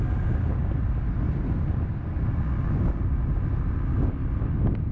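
Royal Enfield Thunderbird 350X's single-cylinder engine running steadily through its exhaust.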